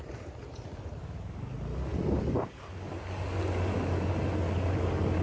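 Motorbike engine running while riding, with wind rumbling on the microphone. The sound drops for a moment a little before halfway, then settles into a steady low drone.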